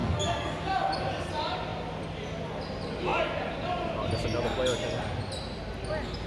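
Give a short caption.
Basketball game in a large, echoing gym: the ball bouncing and players and spectators calling out.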